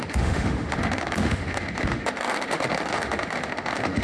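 Aerial fireworks going off: three loud bangs, about a third of a second in, a second later, and near the end, with many smaller pops and crackles between them.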